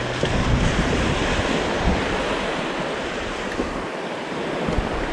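Small waves washing onto a sandy beach, a steady surf hiss mixed with wind on the microphone, cutting off suddenly near the end.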